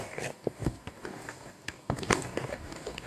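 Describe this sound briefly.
A spoon stirring rehydrating beef and pasta inside a foil-lined freeze-dried meal pouch: irregular clicks and scrapes with crinkling of the pouch.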